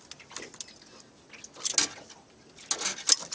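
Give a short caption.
Irregular knocks, clicks and rustles from a just-landed flathead and fishing gear being handled in a boat.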